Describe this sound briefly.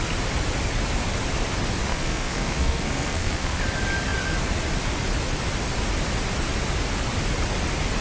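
Black woodpecker calling: a few short, high single notes spaced far apart.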